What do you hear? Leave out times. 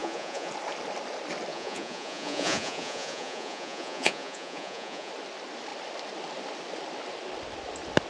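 Steady rush of a river's flowing water, with a few sharp clicks now and then.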